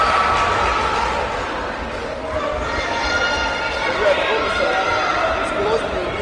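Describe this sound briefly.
Sports-hall din of several voices shouting and calling over one another, echoing in a large hall, with dull thumps now and then.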